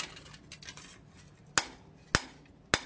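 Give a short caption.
Hammer blows on a steel knife blade resting on a round steel anvil.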